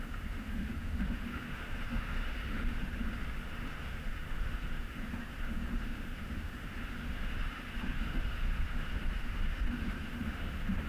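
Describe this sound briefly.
Water rushing and splashing steadily along the hull of a Hanse 355 sailing yacht under sail.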